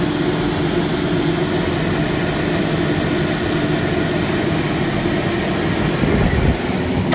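Steady engine hum inside a tour bus, with low droning tones under a constant haze. A short, louder low rumble comes about six seconds in.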